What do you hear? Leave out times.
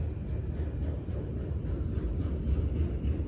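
A slow freight train of autorack cars rolling past with a continuous low rumble of steel wheels on rail.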